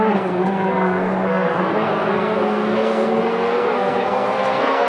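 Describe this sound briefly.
A World Rally Car's turbocharged four-cylinder engine running hard at high revs. Its pitch dips briefly and climbs again several times as the driver lifts, changes gear and accelerates.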